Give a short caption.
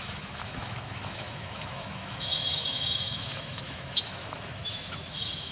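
Steady outdoor background: a continuous high-pitched hum over a low rumble.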